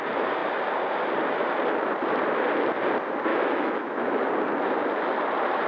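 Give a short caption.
Steady rushing airflow over the onboard camera microphone of an XK A1200 RC glider in flight, with a faint steady tone underneath.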